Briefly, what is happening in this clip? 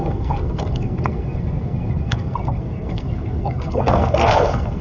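A small hooked bass splashing at the water's surface beside a kayak as it thrashes and won't hold still.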